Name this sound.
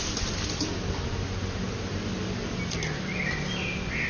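bird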